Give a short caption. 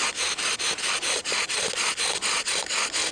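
Bow drill worked fast.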